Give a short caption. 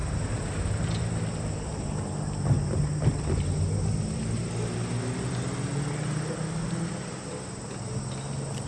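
Crickets chirping in a steady high-pitched chorus over the low hum of a road vehicle's engine.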